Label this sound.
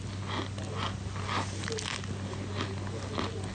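starch crunching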